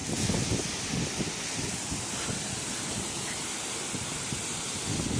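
Steady rushing of a waterfall, with wind buffeting the microphone.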